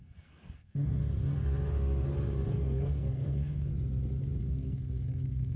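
A vehicle engine running steadily at a constant speed, close and loud, cutting in abruptly about half a second in.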